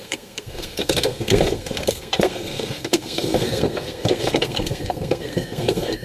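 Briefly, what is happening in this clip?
Close, irregular rustling and clattering with light clinks of metal, from the harness and the glider's cockpit fairing being moved and handled.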